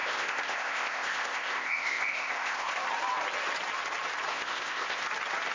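Studio audience applauding steadily, with a couple of brief voices calling out over it about one and a half to two and a half seconds in.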